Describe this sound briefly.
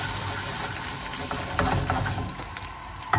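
Diced potatoes sizzling in hot oil in a non-stick frying pan while a wooden spoon stirs them.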